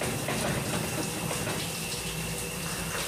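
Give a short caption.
Water running from a tap into a sink, a steady splashing hiss with a few small knocks and splashes, over a thin steady high whine.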